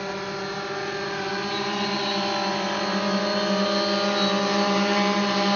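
X8 octocopter's eight brushless motors and 15-inch carbon-fibre propellers humming steadily in flight, growing louder as the craft comes closer.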